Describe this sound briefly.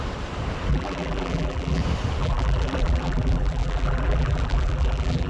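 Wind buffeting the microphone in uneven gusts over a steady rush of sea and surf.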